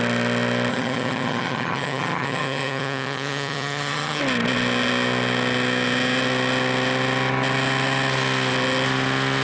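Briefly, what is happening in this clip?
Engine of a track-day race vehicle heard onboard at speed.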